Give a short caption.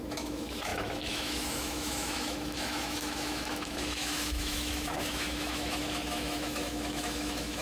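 Butter melting quietly in a nonstick frying pan, with a few small crackles.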